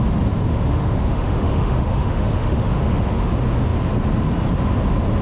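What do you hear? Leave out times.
Steady driving noise of a vehicle on the road: a low engine and tyre rumble with a faint steady whine above it.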